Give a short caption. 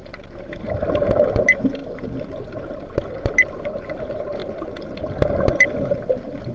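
Underwater sound of a scuba diver breathing through a regulator.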